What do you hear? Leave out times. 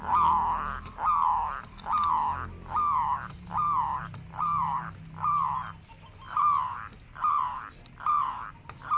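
Zebra dove (perkutut) cooing.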